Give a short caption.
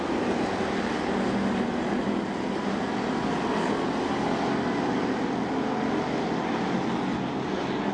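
A pack of WISSOTA Street Stock race cars at racing speed on a dirt oval, their V8 engines running together in a loud, steady din.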